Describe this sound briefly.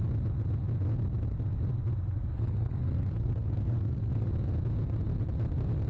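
Steady, loud low rumble with a hiss above it, unchanging throughout, with no bird calls heard.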